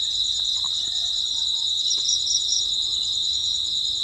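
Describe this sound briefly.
Insects chirping in a steady, high-pitched, pulsing chorus, with a few faint clicks.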